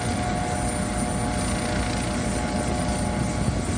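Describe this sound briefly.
Eurocopter EC155 B1 helicopter running on the ground with its twin turboshaft engines and rotors turning. A steady turbine whine sits over the whir of the main rotor and the Fenestron shrouded tail rotor.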